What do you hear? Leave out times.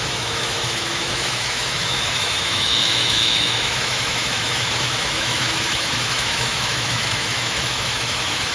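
N-scale model electric trains running on a layout.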